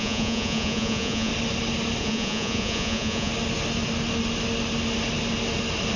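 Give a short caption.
A generator engine running steadily.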